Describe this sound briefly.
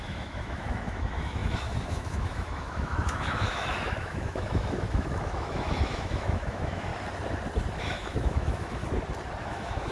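Wind buffeting the microphone: a steady rush with a gusting low rumble.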